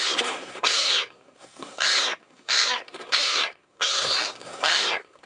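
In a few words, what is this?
kitten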